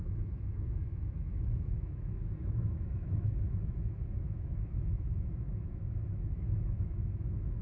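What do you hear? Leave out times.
Tyre road noise heard inside the cabin of a Hyundai Aura fitted with Yokohama tyres, cruising at a steady 80 km/h on a concrete highway with the windows closed: a constant low rumble that holds steady throughout.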